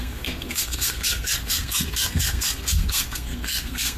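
Makeup setting spray pumped onto the face over and over: quiet short hisses of fine mist, about four a second.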